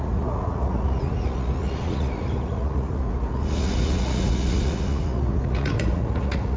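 Layered library ambience: a steady low rumble, a soft rush of hiss lasting about a second and a half from about three and a half seconds in, and a few quick clicks near the end.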